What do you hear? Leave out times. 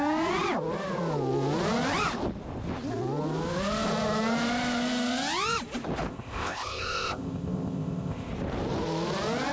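FPV quadcopter's brushless motors and propellers.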